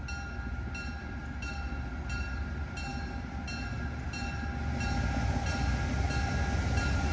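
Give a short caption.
ALCO FPA-4 diesel-electric locomotives approaching at the head of a passenger train: a deep engine rumble with steady high tones over it, growing louder as the train nears.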